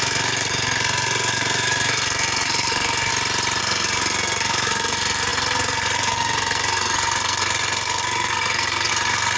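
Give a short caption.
Small four-stroke gas engine of a Predator 1-inch water pump being started at half choke: several recoil-pull tries that crank and fail.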